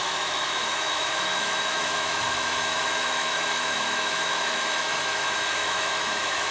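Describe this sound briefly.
A 1500-watt two-speed hot air gun blowing on its low setting: a steady rush of air with a steady high whine, shrinking heat-shrink tubing over soldered wire joints.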